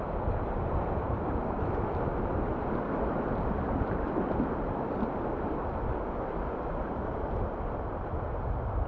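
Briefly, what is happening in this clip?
Steady rush of water from a small tidal bore breaking alongside a sea kayak riding it, with wind buffeting the deck-mounted camera's microphone as a low rumble.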